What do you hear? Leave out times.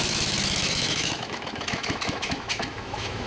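Small single-cylinder lawn mower engine running at wide open throttle under load, lubricated with WD-40 in place of motor oil.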